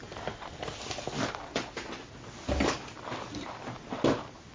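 Footsteps and small handling noises of objects being moved around in a small room, with a dull thump partway through and a sharp knock near the end.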